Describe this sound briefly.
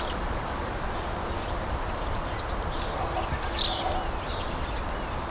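Outdoor ambience: a steady low rumble like wind on the microphone, with a few short, high bird chirps.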